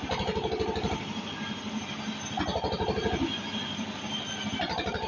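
Sawmill saw running as a timber plank is fed through it. A throb swells for about a second, roughly every two seconds.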